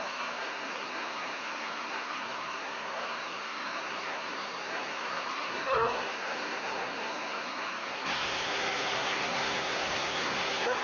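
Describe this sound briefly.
Pit bull-type dogs running on non-motorised wooden slat treadmills: a steady running noise from the treadmills.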